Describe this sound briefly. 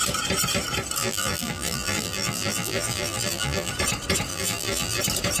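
Wire balloon whisk beating thick, cooking grits in a stainless steel saucepan: a fast, continuous rattling scrape of the wires against the pan.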